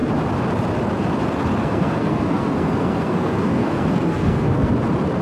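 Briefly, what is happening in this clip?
Steady motor scooter riding noise: engine running with wind and road rush on a camera carried on the bike.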